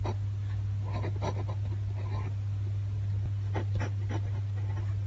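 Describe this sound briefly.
Glass dip pen nib scratching across grid paper in short strokes as words are written in ink.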